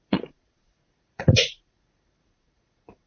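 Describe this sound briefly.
A few short, separate knocks and rustles with silence between them.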